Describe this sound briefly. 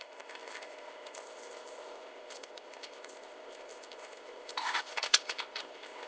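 Handling noise from unpacking a boxed benchtop belt and disc sander and fitting its parts.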